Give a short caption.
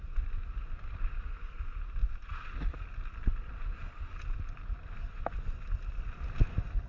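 Mountain bike clattering down a dirt singletrack at speed, with wind rushing over the camera microphone and sharp knocks as the bike hits bumps and roots.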